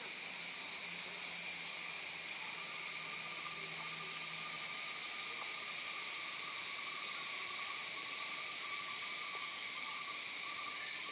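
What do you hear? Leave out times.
Steady, high-pitched insect chorus.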